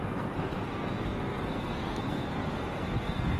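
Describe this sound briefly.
Steady road traffic noise.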